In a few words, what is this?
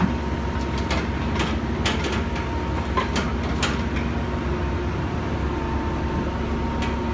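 excavator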